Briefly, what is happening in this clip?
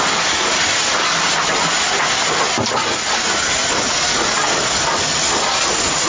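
Steady hiss of steam in the cab of LNER A4 Pacific steam locomotive 60007.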